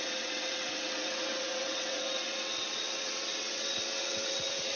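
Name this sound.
vacuum cleaner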